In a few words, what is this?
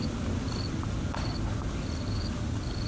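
insect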